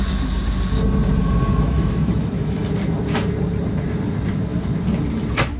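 Steady low rumble of the crab boat's engine heard inside the cabin, with a few light knocks and one sharp knock about five and a half seconds in.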